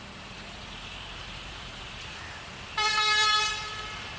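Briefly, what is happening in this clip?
Broad-gauge diesel locomotive approaching, its low engine rumble growing steadily louder.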